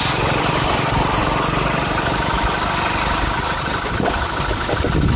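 Engine and road noise of a moving vehicle, heard from on board: a steady hum, with a couple of low thumps about four and five seconds in.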